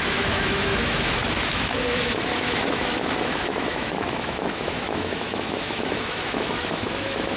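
Bellagio fountain water jets shooting up and falling back into the lake: a steady rush and splash of water with irregular crackles, and wind buffeting the microphone.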